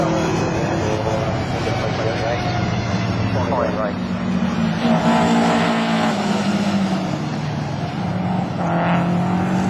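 Racing car engines running hard on the circuit, with several cars going past one after another, the engine note rising and falling as each passes.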